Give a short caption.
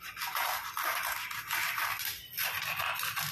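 Kitchen knife slicing a green bell pepper into rings on a steel plate.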